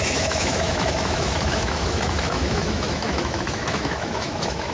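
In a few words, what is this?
miniature train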